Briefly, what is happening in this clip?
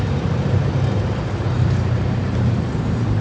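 City street traffic.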